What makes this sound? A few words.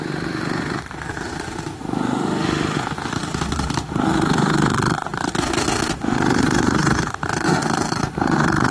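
cat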